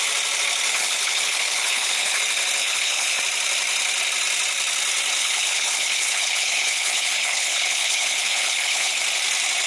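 PM Research No. 7 model steam engine running steadily on steam from a gas-fired copper boiler, under a steady high hiss.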